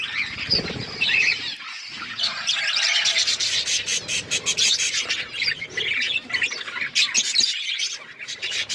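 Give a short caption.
A flock of budgerigars chattering continuously, a dense mix of many overlapping chirps, warbles and short calls.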